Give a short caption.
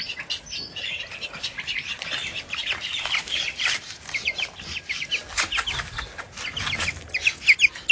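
Shamo aseel chicks peeping.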